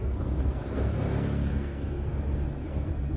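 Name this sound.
motorbike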